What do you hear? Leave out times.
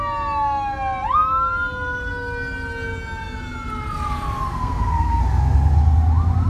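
Fire truck sirens wailing. A ladder truck's siren sweeps up and down loudly close by.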